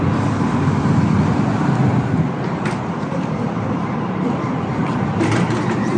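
Steady outdoor hum of road traffic, with a couple of short faint clicks about two and a half and five and a half seconds in.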